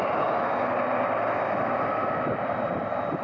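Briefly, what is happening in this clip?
DR class 118 (V180) diesel-hydraulic locomotive running in with a passenger train.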